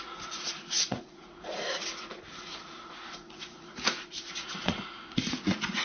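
Hands unpacking drone accessories, handling plastic batteries and packaging: a scatter of light clicks and rustles, with a short rustle about one and a half seconds in and a cluster of clicks near the end.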